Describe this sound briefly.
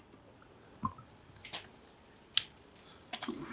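A few light clicks.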